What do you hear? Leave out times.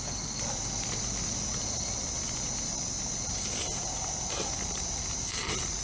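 Steady high-pitched trilling of night insects.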